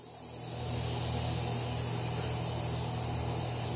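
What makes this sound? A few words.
spray gun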